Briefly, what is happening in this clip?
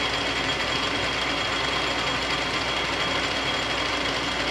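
Metal lathe turning a hard metal workpiece between centers, an insert tool taking a cut: a steady cutting hiss with a high whine.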